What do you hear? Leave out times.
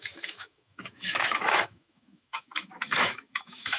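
Computer keyboard being typed on in about five short runs of clicking, separated by brief pauses.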